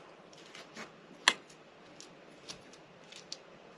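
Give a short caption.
Kitchen utensils and dishes being handled during cooking: irregular sharp clinks and knocks, some with a brief metallic ring.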